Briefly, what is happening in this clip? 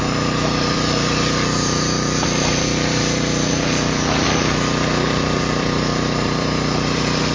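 Align T-Rex 450 XL CDE electric RC helicopter in flight: a steady rotor buzz under a high motor whine that rises and falls in pitch as it flies around.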